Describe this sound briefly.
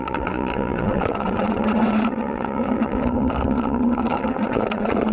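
Electric bike's motor whining steadily as it rides.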